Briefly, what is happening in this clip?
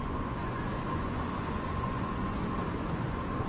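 Escalator running: a steady mechanical rumble with a faint constant hum, heard while riding it.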